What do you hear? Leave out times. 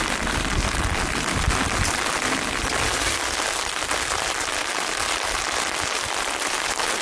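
Steady rain falling, a dense hiss of many small drop ticks that grows a little louder through the stretch.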